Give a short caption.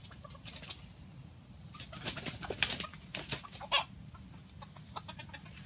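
Red junglefowl rooster clucking in the undergrowth. Faint short calls come early on.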